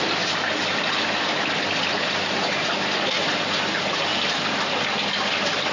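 Water trickling and splashing steadily in glass aquarium display tanks as it circulates through them, with a single sharp tick near the middle.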